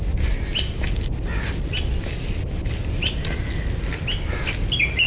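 A bird gives short rising chirps about once a second, with a quicker run of notes near the end, over a low steady rumble.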